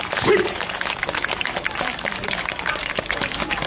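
Audience clapping: scattered applause from many hands, with a short shout from one voice about half a second in.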